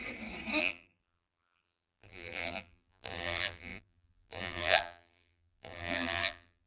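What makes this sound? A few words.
file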